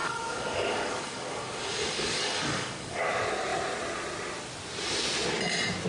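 A man crying, with heavy, sniffling breaths; the loudest breath comes near the end.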